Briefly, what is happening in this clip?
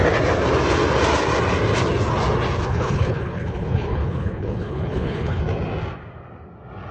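Jet engines of four Blue Angels F/A-18 jets flying overhead in a diamond formation: a loud, steady roar whose tone sweeps slowly as they pass.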